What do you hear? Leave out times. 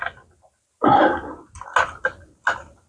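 Irregular clicking and clinking of small metal parts and hand tools being handled, in short clusters with brief pauses, a few of the clicks ringing briefly.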